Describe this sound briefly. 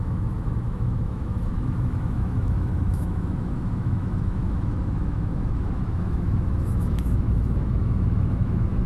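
Steady low rumble of a car's engine and tyres on the motorway, heard from inside the cabin at highway speed.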